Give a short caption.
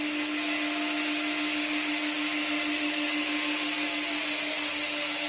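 Hydraulic CNC tube-bending machine running: a steady whine from its hydraulic power unit with a constant hum and a high tone.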